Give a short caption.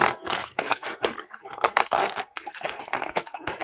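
Air-filled foil Starpoint balloons crinkling and latex balloons rubbing and squeaking as they are handled and twisted together, in irregular rustling bursts.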